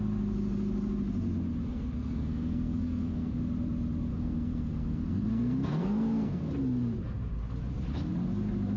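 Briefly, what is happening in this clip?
Engine of an FJ40-based off-road trial buggy running at low revs, heard from inside its open cage.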